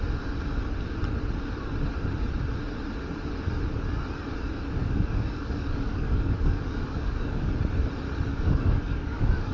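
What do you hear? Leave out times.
Wind buffeting the microphone in uneven gusts over a steady outdoor background hiss.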